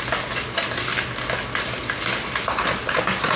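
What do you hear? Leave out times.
Metal spoon stirring a wet mix of egg, oil and sugar in a plastic bowl: irregular quick scrapes and light clicks of the spoon against the bowl.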